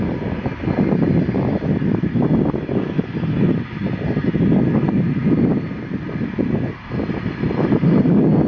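Long iron-ore freight train's wagons rolling along the track: a loud, continuous rumble that swells and dips briefly twice.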